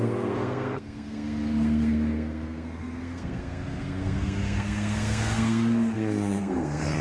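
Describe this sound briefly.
Modified tuner cars driving out one after another, engines revving and accelerating away, their pitch rising again and again through the gears.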